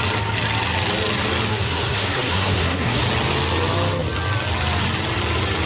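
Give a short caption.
Several demolition derby cars' engines running and revving together in a loud, continuous low rumble, with crowd voices underneath.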